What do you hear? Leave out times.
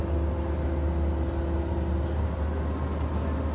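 Bobcat compact excavator's diesel engine running steadily under load, a loud low drone heard from inside the cab.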